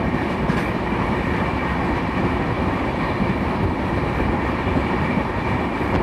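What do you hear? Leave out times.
Indian Railways passenger coach running at speed, heard from its open door: a steady rush of wheels on rail with clickety-clack from the track.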